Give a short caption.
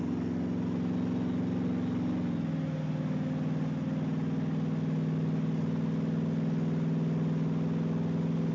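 Towboat's motor running steadily under load while pulling a wakeboarder.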